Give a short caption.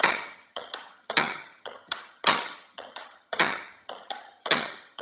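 Table tennis rally against a thin MDF rebound board: the ball clicks off the bat.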